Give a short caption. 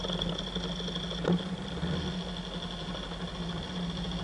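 Kawasaki KLE 500's 498 cc parallel-twin engine running steadily at low trail speed, heard from the rider's seat.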